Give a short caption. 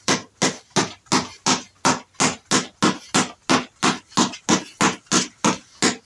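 A boxing reflex ball on an elastic headband cord being punched in quick, even rhythm.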